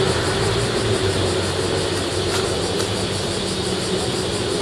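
Steady outdoor ambience carried by a chorus of insects in the trees, buzzing with a regular pulse.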